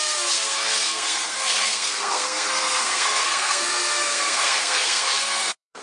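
Air-powered dual-action sander running against the bare, rust-pitted steel of a car's rocker panel: a steady whir with a slightly wavering pitch over a strong hiss, as the rust is sanded back for bodywork. It breaks off suddenly near the end, leaving fainter workshop background.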